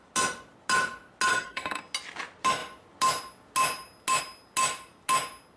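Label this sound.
anvil hammering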